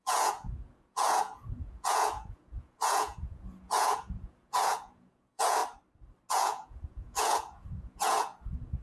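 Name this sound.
breathing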